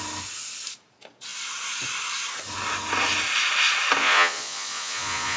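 Airbrush spraying paint: a steady hiss of compressed air that stops for about half a second a little over half a second in, then starts again.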